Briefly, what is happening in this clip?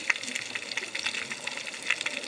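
Underwater sound of a scuba diver breathing through a regulator.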